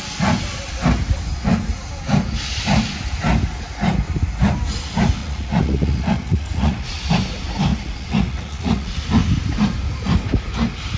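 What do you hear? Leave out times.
BR Standard Class 9F 2-10-0 steam locomotive hissing steam from its cylinder drain cocks.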